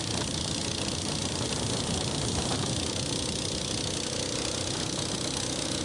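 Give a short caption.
Minibike engine running steadily while riding along at cruising speed, mixed with a steady rush of wind and road noise.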